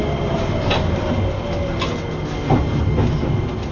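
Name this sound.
electric train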